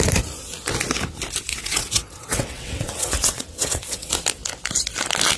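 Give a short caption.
Wrapper of a Topps Opening Day baseball card pack being torn open and crinkled by hand.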